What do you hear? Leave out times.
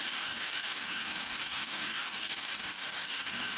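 Sawmill band-saw headrig running as it cuts a large log on the carriage.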